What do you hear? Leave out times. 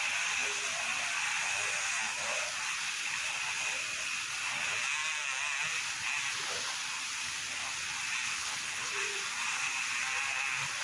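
Dirt bike engines revving hard under load on a steep climb, the pitch rising and falling in bursts several times.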